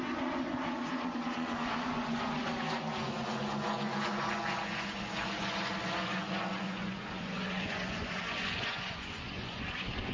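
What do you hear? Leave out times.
Two Fuji T-3 piston-engine trainers flying past in formation, their propeller engines droning steadily.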